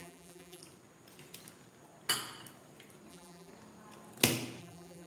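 A metal spoon clinks twice against a ceramic plate while cutting into sugar-glazed banana cue, two sharp ringing strikes about two seconds apart, the second louder.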